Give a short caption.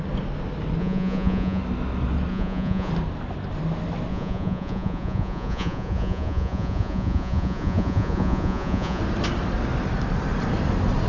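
Road traffic.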